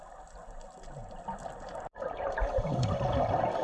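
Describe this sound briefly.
Underwater sound of scuba breathing.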